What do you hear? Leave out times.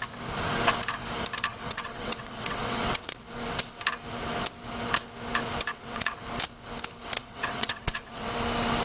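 Electric arcs crackling and snapping again and again as a wire carrying 13.8 V from a 23 A power supply is touched to the CPU socket pins of a motherboard.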